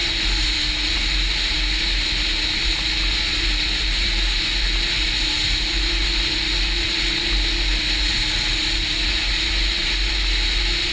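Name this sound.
snowmobile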